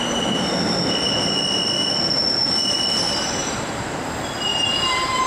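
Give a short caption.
Two coupled JR Central 311 series electric trains pulling into the platform and braking to a stop, with high thin squealing over the rumble of the train.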